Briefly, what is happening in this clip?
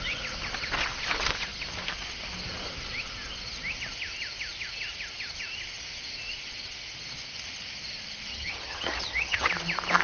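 Woodland ambience.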